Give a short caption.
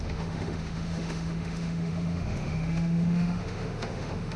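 Suzuki Grand Vitara's 2.0 turbodiesel engine pulling at low speed on a muddy lane, its note rising and falling with the throttle. A high whistle glides up and down a few times, and there are occasional knocks as the truck rides over ruts.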